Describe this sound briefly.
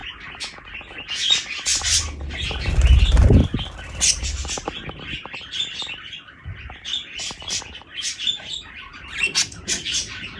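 Budgerigars chattering and chirping in quick, continual short calls.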